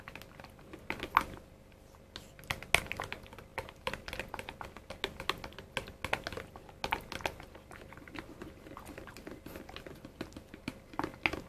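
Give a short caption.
Metal spoon stirring thick cream yogurt in a plastic pot, clicking and scraping against the pot's sides in quick irregular runs with short pauses.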